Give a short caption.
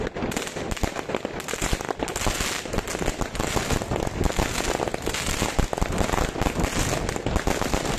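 Wolff Fireworks 'Familie Fortuin' 100-shot, 14 mm calibre firework cake firing a rapid, unbroken volley of shots and bursts.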